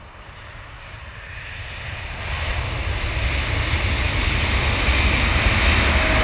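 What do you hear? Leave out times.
Insects chirping steadily while the Airbus A330neo's Rolls-Royce Trent 7000 jet engines are faint.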